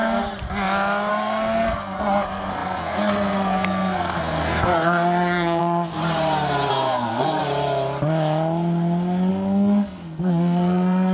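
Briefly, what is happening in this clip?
Historic rally car engines revving hard up a winding stage. The pitch climbs through each gear and drops sharply at every shift and every lift for the bends.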